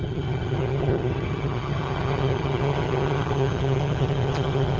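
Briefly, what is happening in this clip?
Peterbilt 579 semi truck's diesel engine idling with a steady hum and a held whine.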